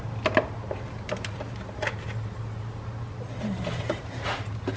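Scattered light metallic clicks of a wrench working the timing-belt cover bolts on a Subaru 2.5L engine, over a steady low hum.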